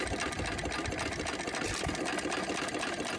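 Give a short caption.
1-1/2 hp Sandwich Cub hit-and-miss engine running on its own.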